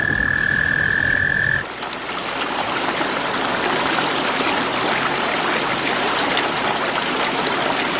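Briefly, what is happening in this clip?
Frogs calling at a pond.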